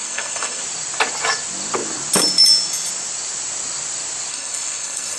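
A few short metal knocks and one sharp ringing clink about two and a half seconds in, from the steel pins of a tractor's front-loader bucket mount being worked loose, over a steady high chirring of crickets.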